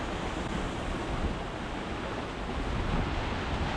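Squall wind blowing hard and buffeting the microphone: a loud, even rushing noise with heavy low rumble.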